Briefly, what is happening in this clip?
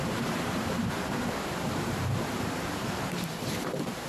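Steady rushing noise.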